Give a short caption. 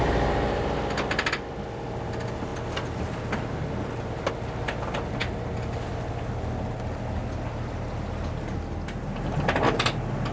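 Steady low drone and hiss of a sailing yacht under way at sea.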